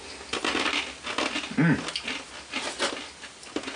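Crunching of wasabi-coated dried peas being chewed, in irregular crackles, with a brief vocal murmur about two seconds in.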